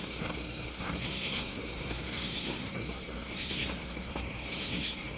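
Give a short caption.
Night insects chorusing: a steady high-pitched cricket trill.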